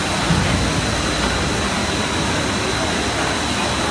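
Steady machine noise of a running extrusion blow molding machine making 15-litre plastic jerrycans, with a thin steady high tone, against the din of an exhibition hall.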